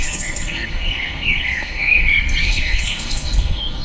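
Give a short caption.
Birds chirping and calling continuously over a low rumble.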